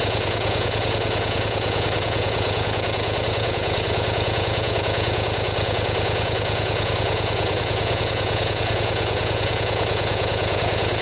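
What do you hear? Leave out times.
Polaris Sportsman 850 XP ATV's twin-cylinder engine idling steadily while the machine stands still, with a low, even hum.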